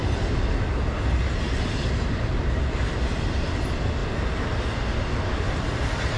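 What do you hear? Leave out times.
Norfolk Southern double-stack intermodal freight train rolling past: the steady noise of its container well cars' steel wheels on the rails.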